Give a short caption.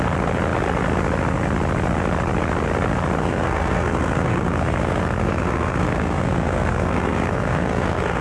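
Steady, even drone of a four-engine propeller flying boat in flight, its radial engines running at cruise without a break.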